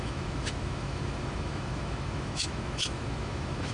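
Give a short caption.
Light metallic clicks from a metal compass plane being handled and turned over in the hands.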